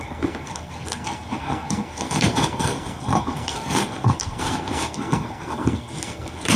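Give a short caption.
Scissors cutting through a cardboard box: faint, scattered snips, scrapes and crackles of the cardboard.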